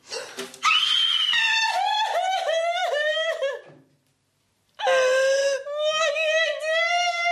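A woman shrieking with laughter: a quick run of high-pitched laughing cries, then, after a short silence, one long held shriek.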